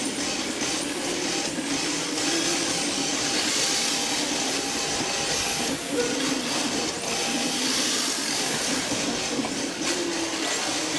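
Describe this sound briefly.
Onboard sound of an electric rear-wheel-drive RC drift car: the motor and drivetrain whine, rising and falling in pitch as the throttle changes through the drifts, over a hiss from the hard drift tyres sliding on the smooth floor.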